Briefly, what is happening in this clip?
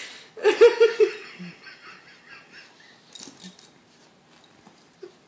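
Laughter.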